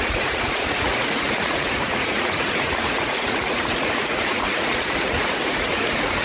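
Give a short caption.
Heavy rain pouring down steadily, a dense hiss of drops, with a low rumble on the microphone now and then.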